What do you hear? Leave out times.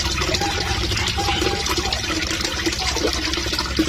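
Koi splashing and churning the water at a pond's surface as they crowd in to feed on floating pellets, a steady wet rush of splashing with no pauses.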